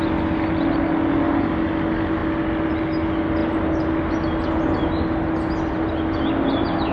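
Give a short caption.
Embraer 190 twin turbofan engines on landing approach: a steady jet drone with a held humming tone over a low rumble.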